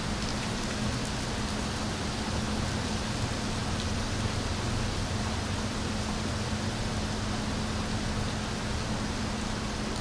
Warwick Blvd, Kansas City, MO - October 06 2018 thunderstorms